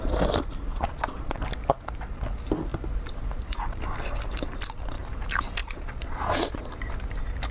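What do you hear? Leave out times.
Close-miked eating: biting and chewing of sauce-coated chicken and noodles, with many short, sharp clicks of teeth and mouth scattered through.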